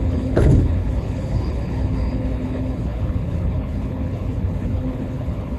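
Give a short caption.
Car driving, a steady low engine and road hum heard from inside the vehicle.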